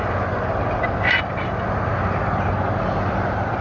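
Portable gas stove burner hissing steadily under a lidded metal mess tin of soup that is being brought back to the boil. Small metal clicks as the lid goes on at the start, and a sharper metal clink about a second in.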